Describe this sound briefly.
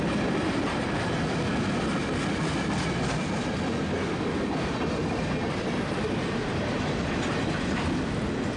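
A freight train passing at close range: the steady noise of steel wheels rolling on the rail, with faint ticks as gondola and covered hopper cars go by.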